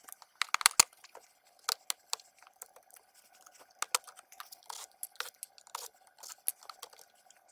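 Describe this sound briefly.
Plastic dashboard trim panels of a 2017 Nissan Rogue being pried off by hand: irregular sharp clicks and snaps as the retaining clips let go, with plastic rubbing and creaking in between.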